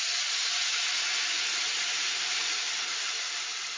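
Hot oil in a stainless steel saucepan hissing and sizzling loudly as water is poured in and flashes to steam. The hiss starts abruptly and fades slowly toward the end.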